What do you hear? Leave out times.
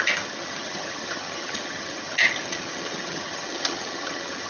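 Lock pick and tension wrench working the pins inside a GTV five-pin euro cylinder with anti-pick security pins: sharp metallic clicks, about eight at irregular intervals.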